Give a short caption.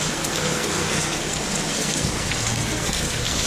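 Steady low rumble of wind on the microphone, with a few faint clicks and scrapes as a fillet knife works along a pompano on a plastic cleaning table.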